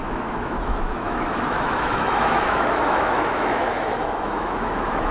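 George England narrow-gauge saddle-tank steam locomotive pulling away with its train, a steady hiss of escaping steam with a low rumble underneath.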